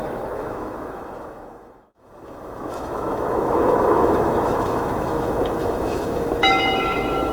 Sv. Kliment
Bells that ring to tell the time every 15 min.